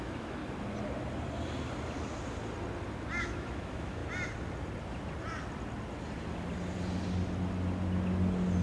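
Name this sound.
birds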